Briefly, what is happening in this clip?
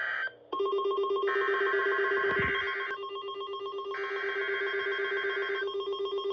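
NOAA Weather Radio warning alarm test: a steady tone near 1 kHz from the broadcast, played through the receivers' speakers, with the receivers' own alert beeps pulsing over it in bursts.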